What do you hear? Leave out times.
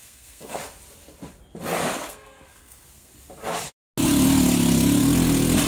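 Shovels scraping and scooping a pile of chopped straw feed off a concrete floor in a few short strokes.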